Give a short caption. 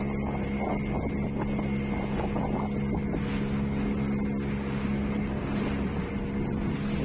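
Speedboat engine running steadily at speed, with wind buffeting the microphone.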